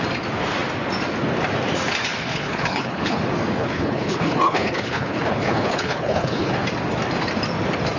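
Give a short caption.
Car assembly-line machinery: a steady mechanical din from robots and conveyors, with frequent short clanks and clicks and a faint, steady high whine.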